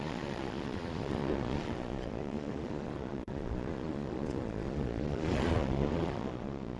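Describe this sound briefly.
Small waves washing in over sand and rock at the water's edge, with wind buffeting the microphone.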